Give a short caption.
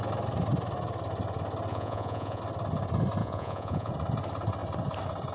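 Tractor engine running steadily at idle.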